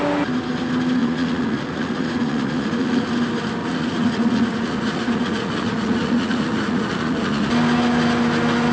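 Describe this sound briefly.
Diesel engines of a self-propelled forage harvester and tractor chopping maize and hauling the silage trailer, running as a steady drone over a noisy rush of machinery.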